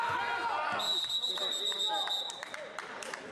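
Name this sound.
whistle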